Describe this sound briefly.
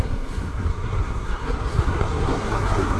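Yamaha NVX scooter being ridden: a steady low rumble of engine and road noise.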